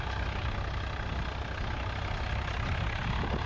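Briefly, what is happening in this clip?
Swaraj 855 tractor's three-cylinder diesel engine running steadily under load while it pulls a disc harrow through a field.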